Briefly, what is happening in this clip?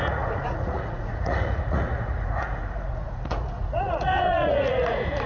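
Voices of spectators and players calling out across a baseball field.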